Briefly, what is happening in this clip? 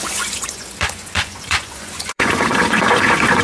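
Water from a garden hose running into a bowl of sunflower seeds as they are rinsed.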